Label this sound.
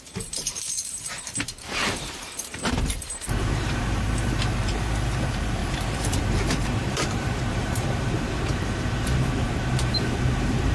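car engine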